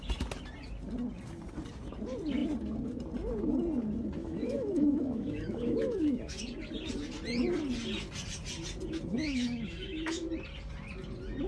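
Domestic pigeons cooing over and over, low warbling calls that rise and fall in pitch, with a few thin high chirps from other small birds partway through.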